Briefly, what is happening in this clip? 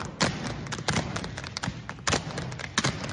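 Dancers' shoes tapping and stamping on a wooden stage floor in a rapid, continuous run of taps and thuds.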